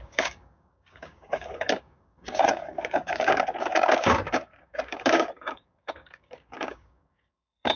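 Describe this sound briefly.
Small metal screws and bolts clinking and rattling against each other as they are sorted through by hand, in irregular bursts with short pauses.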